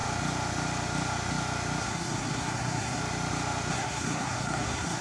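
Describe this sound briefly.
An engine idling steadily in the background, a low even hum with a faint regular pulse.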